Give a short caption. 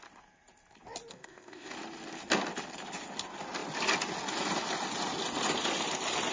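Plastic toy dump trucks pushed over loose gravel, their wheels and bodies crunching and rattling on the stones.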